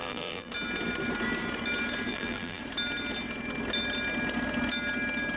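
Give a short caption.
A 1943 Plymouth locomotive and its passenger coach moving slowly past, the engine running steadily and the wheels rolling on the rails.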